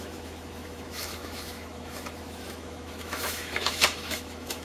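Paper pages of a handmade junk journal being turned by hand: faint rustling with small soft taps, busier about three and a half to four seconds in, over a steady low hum.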